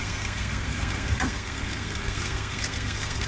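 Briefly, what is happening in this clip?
Food cooking in a pot, sizzling as it is stirred, with occasional short clinks of the utensil over a steady low hum.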